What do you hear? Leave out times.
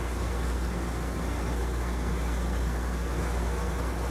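Plane Train automated people mover running through a tunnel as it pulls away from a station.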